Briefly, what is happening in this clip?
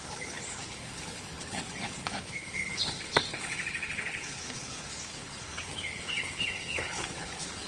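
Woodland birds singing.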